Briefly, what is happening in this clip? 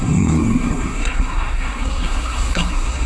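Steady low rumble of a vehicle heard inside a car's cabin.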